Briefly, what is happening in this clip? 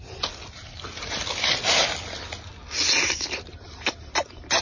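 A ripe kendu (tendu) fruit is torn open by hand and bitten into.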